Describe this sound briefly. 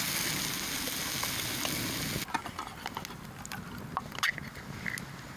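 Yakisoba noodles and vegetables sizzling in a small pan over a wood fire, with a couple of louder strokes as chopsticks stir them.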